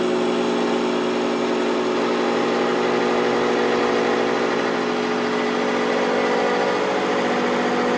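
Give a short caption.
Camel CNC wood lathe turning a wooden spindle blank, running with a steady whine of several held pitches while its cutter shaves the wood.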